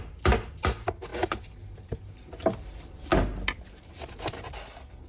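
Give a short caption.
Large kitchen knife chopping through barracuda on a wooden cutting board: a run of irregular sharp chops and knocks.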